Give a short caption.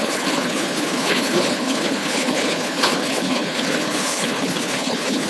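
Chicken pieces deep-frying in hot oil in a large iron kadai: a steady, dense sizzling and bubbling.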